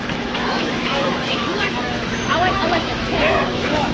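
Several people talking and calling out at once, overlapping and indistinct, over a steady low hum.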